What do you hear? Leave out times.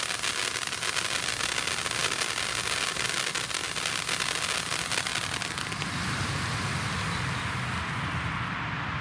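Two Jorge JF02 firework fountains, one red and one blue, burning side by side: a steady, loud hissing rush of sparks with a fine crackle.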